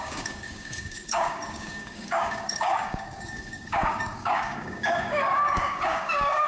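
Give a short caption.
Beagles baying, about nine calls.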